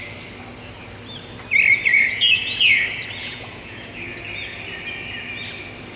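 Small birds chirping repeatedly in the background, faint, with a louder burst of chirps about one and a half to two and a half seconds in.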